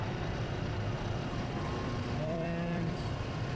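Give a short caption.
Hunter TCX635 heavy-duty truck tire changer running steadily as its chuck turns the wheel, working the tire bead onto the rim.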